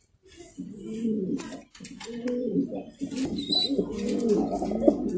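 Domestic pigeons cooing: after a brief hush, several low, overlapping coos rolling up and down in pitch, starting about half a second in and continuing.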